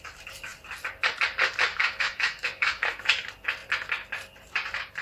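Wooden craft stick stirring a wet, sticky mixture of glue, peel-off mask and pink paint in a bowl, a quick run of squelchy clicking strokes about four a second that begins about a second in.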